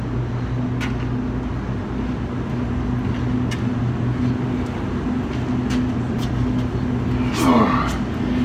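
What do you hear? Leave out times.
Steady low hum.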